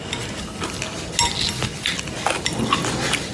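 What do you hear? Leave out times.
Chopsticks clicking and scraping against a ceramic plate while picking up food, with three sharp clicks standing out, over soft chewing sounds.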